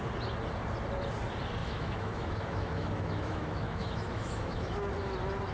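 Honeybees buzzing steadily around an open hive as comb frames are handled.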